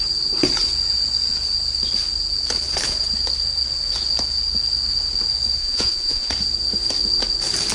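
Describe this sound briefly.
A steady, high-pitched insect drone runs throughout, with scattered short clicks and rustles from the wire bird cage and cardboard boxes being handled.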